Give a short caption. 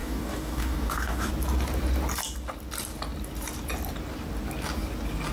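Eating sounds of black bean noodles: chopsticks clicking against a glass plate.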